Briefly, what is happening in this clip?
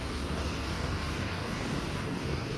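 Street traffic.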